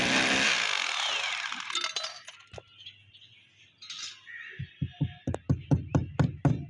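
Electric hammer drill boring into a concrete roof, winding down and stopping about one and a half seconds in. From about four and a half seconds in, a hammer strikes repeatedly on the concrete, about three blows a second.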